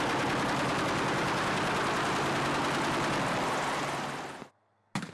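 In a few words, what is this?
helicopter, autocannon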